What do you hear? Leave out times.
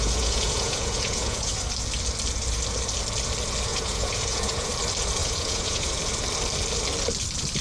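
Garden hose with a pointed spray nozzle jetting water into a Cuisinart drip coffee maker to flush it out.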